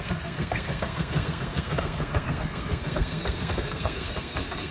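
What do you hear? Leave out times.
Steam-hauled train passing.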